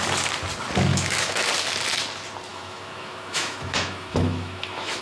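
Clear plastic bag crinkling as a mini PC is slid out of it, followed by a few soft knocks as the unit is handled on a table.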